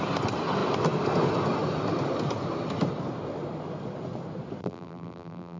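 Miniature railway carriages rolling past and away on 10¼-inch gauge track: a rattling run of wheel clicks over the rail joints for the first few seconds, then a rumble that fades steadily as the train recedes.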